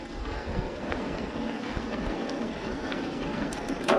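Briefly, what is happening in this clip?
Mountain bike rolling fast over a gravel dirt road: tyres crunching on loose stones and the bike rattling, with wind buffeting the microphone.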